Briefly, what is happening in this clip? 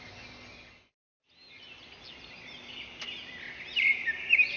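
Small birds chirping and twittering in quick, overlapping calls, over a faint steady hum.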